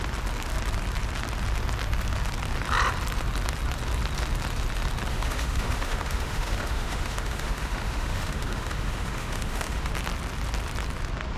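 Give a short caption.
Outdoor ambience in light rain: a steady hiss over a constant low rumble of wind on the microphone.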